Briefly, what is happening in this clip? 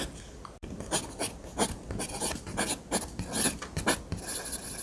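Graphite pencil scratching across sketch paper in runs of quick strokes.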